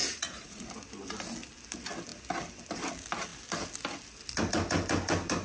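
Eggs frying and sizzling in a cazuela as a utensil scrapes and clicks against the pot, working egg that is sticking to it. The scraping gets quicker and louder about four seconds in.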